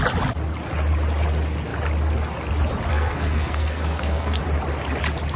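Small waves lapping and trickling against a rocky shoreline at the water's edge, with a steady low rumble of wind on the microphone.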